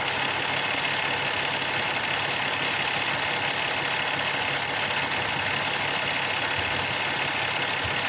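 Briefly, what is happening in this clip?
2016 Cummins ISX15 inline-six diesel engine idling steadily, with a steady high whine over the engine note.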